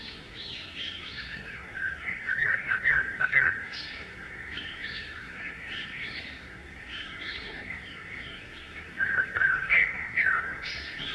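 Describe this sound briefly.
Songbirds singing: a steady run of quick chirps.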